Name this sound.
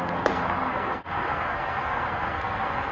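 catcher's mitt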